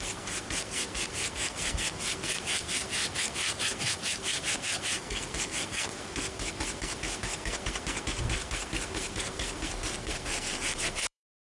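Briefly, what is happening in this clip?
Stiff-bristled brush scrubbing graphite wax into an ornate cast-iron base in quick, even back-and-forth strokes.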